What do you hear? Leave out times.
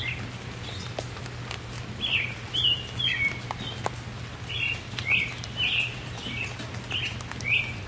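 A bird sings short bursts of high chirps over and over, with a few brief pauses, above a faint patter of light spring rain.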